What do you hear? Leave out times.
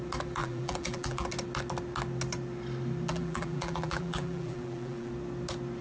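Typing on a computer keyboard.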